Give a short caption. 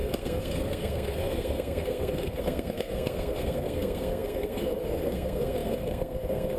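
Steam locomotive S 33-037 running along the line, heard close up from its side: a loud, steady rush of running gear, wheels on rail and air, with a steady mid-pitched hum throughout.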